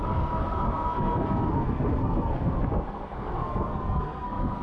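Haoqi Camel cargo e-bike riding on asphalt: a steady high whine from its electric motor, sagging slightly in pitch and rising again as the ride goes on, over tyre rumble and wind buffeting the microphone.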